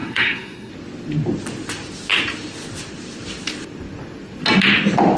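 Sharp clicks of snooker balls: the cue tip striking the cue ball and balls knocking into one another. There are two clicks near the start, one about halfway and two more near the end, with a quiet hall between them.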